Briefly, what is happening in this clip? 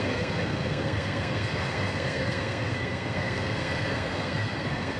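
Double-stack intermodal well cars of a freight train rolling past.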